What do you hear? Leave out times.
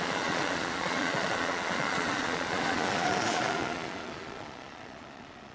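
Amtrak Acela Express high-speed trainset passing through a station at speed without stopping.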